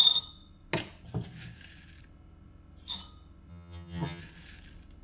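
Dry rabbit food pellets being poured and clinking into a ceramic bowl: several separate sharp clinks, two of them ringing, and a short rattle about one and a half seconds in.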